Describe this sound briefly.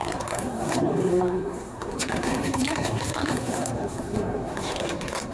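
Paper rustling as the glossy pages of a CD booklet are handled and turned, in a few short crinkles.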